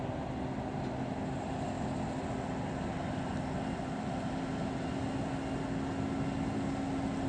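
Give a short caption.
Krone Big X 700 forage harvester chopping maize, its engine and chopper running at full work with a steady droning hum, mixed with a Fendt tractor pulling a silage trailer alongside. The noise grows slightly louder as the machines come nearer.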